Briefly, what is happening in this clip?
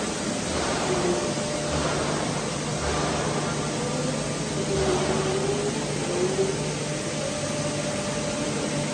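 Large plastic film pelletizing line running: steady machine noise with a low hum and a higher whine that wavers in pitch.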